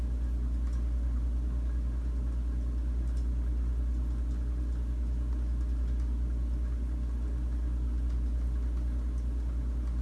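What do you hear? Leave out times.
A steady low hum that does not change, deep and even with a faint tone above it, like a motor or electrical hum.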